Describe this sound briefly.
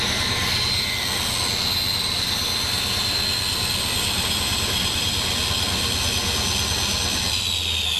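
Table saw running at full speed with a steady high whine while a block of alder is pushed across the thin-kerf blade.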